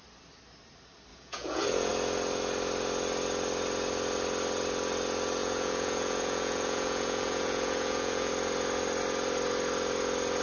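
A machine starts suddenly and runs with a loud, steady hum made of several fixed tones, then cuts off about ten seconds later with a short hiss.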